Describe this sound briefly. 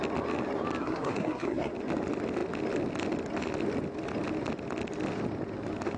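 Steady wind and road noise on the microphone of a camera mounted on a moving bicycle, with car traffic around it and a few sharp clicks or knocks.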